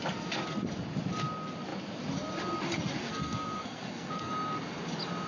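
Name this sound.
backup alarm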